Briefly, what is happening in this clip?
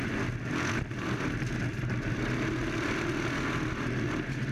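Citroën 2CV-class autocross car's air-cooled flat-twin engine running hard at high revs on a dirt track, heard from inside the car. It holds a fairly steady drone with brief dips and pickups as the driver lifts and accelerates through the corners.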